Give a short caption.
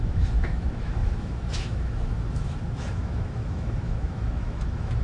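Steady low rumble of outdoor background noise.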